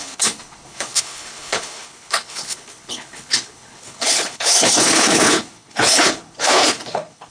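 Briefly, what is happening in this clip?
Hand-held power tool run in several short bursts.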